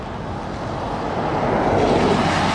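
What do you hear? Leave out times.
Heavy diesel trucks and cars passing one after another on a wet road: engines running under a constant hiss of tyres on wet tarmac, swelling and fading with each pass.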